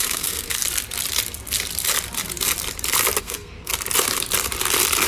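Clear plastic wrapping crinkling and crackling as it is torn open and pulled off a stack of trading cards. It is loudest about three and a half seconds in and stops just before the end.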